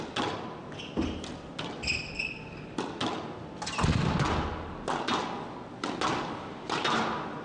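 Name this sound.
squash ball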